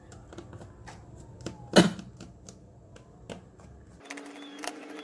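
Small plastic clicks and snaps as the back housing of a Redmi Note 2 phone is pried off its clips with a thin tool, with one louder snap about two seconds in. A steady tonal sound comes in near the end.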